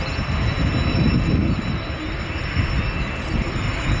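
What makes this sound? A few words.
jet engine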